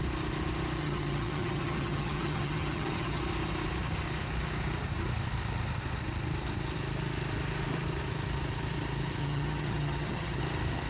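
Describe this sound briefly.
Honda Dream underbone motorcycle's single-cylinder four-stroke engine running steadily while riding along at an even pace, with a steady hiss of wind and road noise over it.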